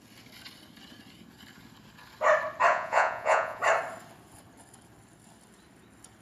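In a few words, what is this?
dog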